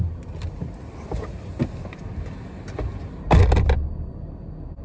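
Toyota 4Runner's driver door as the driver climbs out: a few light clicks and rustles, then the door shut with one loud thump about three and a half seconds in, after which the cabin goes muffled with only a low hum.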